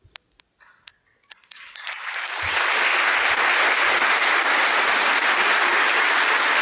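Audience applauding: a few scattered claps at first, then full applause from about two seconds in, holding steady.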